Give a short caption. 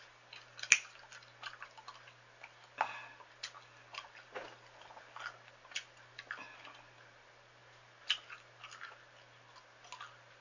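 Chewing gum being chewed: irregular wet smacking clicks and snaps.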